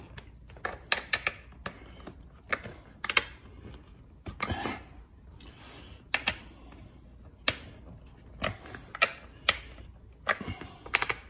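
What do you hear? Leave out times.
Allen wrench clicking and scraping against an office chair's armrest bolts as they are given a final hand tightening, with knocks from the chair's plastic armrest frame being handled. Irregular sharp clicks, some in quick runs of three or four.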